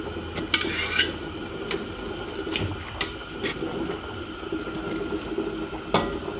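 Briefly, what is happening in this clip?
Kitchen work sounds: metal utensils knocking and scraping against cooking pots, with water in a pot, in several short stretches.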